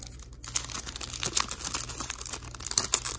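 Trading card pack wrapper crinkling and tearing as the pack is pulled open by hand. It starts about half a second in as a run of sharp crackles.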